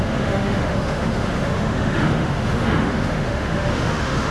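Steady low rumble of the car ferry's engines as it berths.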